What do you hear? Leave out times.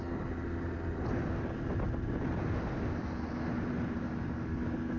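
Yamaha YZ250 two-stroke single-cylinder dirt bike engine running under load, its pitch slowly rising and falling as the throttle is worked, with a few brief dips in between.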